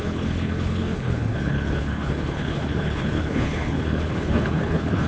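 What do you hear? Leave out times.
Bajaj Pulsar N160's single-cylinder engine under way.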